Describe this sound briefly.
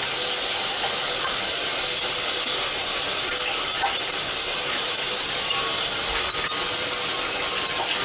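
Water running steadily from a bathroom sink faucet and splashing over hands that rinse and squeeze a makeup sponge in the stream.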